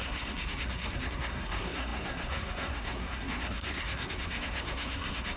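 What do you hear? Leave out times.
Colored pencil scratching on paper in quick, light back-and-forth shading strokes, purple laid over blue, faint over a low steady hum.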